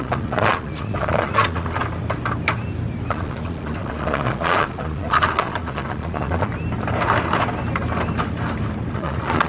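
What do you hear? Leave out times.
Irregular knocks, clinks and scrapes of metal tools and chain-link wire as an old fence post cemented into brick is worked loose.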